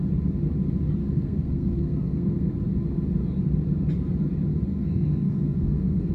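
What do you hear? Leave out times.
Cabin noise inside an Airbus A321-211 taxiing: the steady low rumble of its CFM56 engines and airframe, with a faint steady hum above it.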